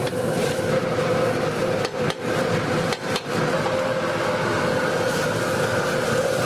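Cabbage and onions stir-frying in a carbon-steel wok over a high-flame gas burner: the burner's steady roar and sizzling, with the metal ladle and spatula knocking and scraping against the wok.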